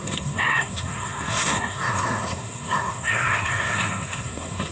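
Chickens clucking and a rooster crowing, a few separate calls with the loudest about a second in, over soft clicks and smacks of eating by hand.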